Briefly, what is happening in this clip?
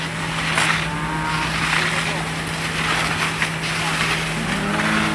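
Fire hose water jet spraying with a steady rushing hiss, with scattered voices calling and a constant low hum underneath.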